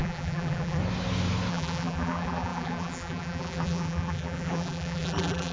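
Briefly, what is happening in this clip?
A steady low machine hum runs throughout. A few sharp knocks and clinks of metal tools and parts being handled on a workbench sound over it.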